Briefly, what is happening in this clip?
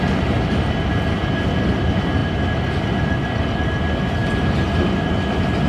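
Freight train of enclosed car-carrier wagons rolling past: a steady rumble and clatter of wheels on the rails.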